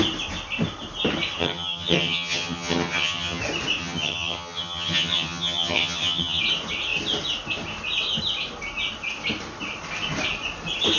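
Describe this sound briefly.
A brood of young chicks peeping constantly, many short high peeps overlapping with no pause. Frequent light taps and rustles run through it, from the chicks pecking at the plastic trough feeder and scratching in wood-shaving litter.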